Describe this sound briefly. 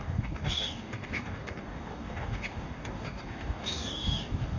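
Young mute swans (cygnets) feeding in shallow water.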